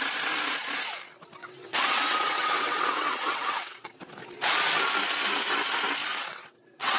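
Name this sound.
jigsaw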